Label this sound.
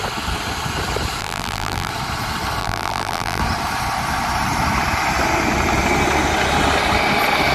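dump truck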